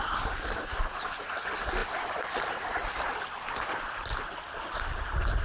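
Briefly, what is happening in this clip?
Steady rush of water flowing along an earthen channel.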